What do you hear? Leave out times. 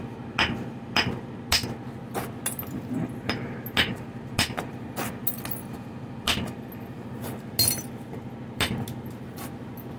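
Flintknapping on a stone Clovis preform.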